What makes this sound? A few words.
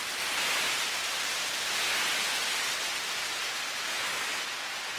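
model airplane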